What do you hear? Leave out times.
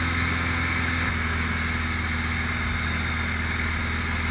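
Grob light aircraft's piston engine and propeller droning steadily, heard from inside the cockpit.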